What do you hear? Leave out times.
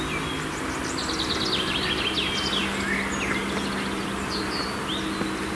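Outdoor woodland ambience: several small birds chirping and singing in short trills over a faint steady low hum.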